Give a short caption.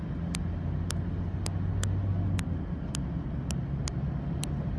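Car cabin noise while driving at a steady speed on an open road: a low engine drone with tyre and road rumble.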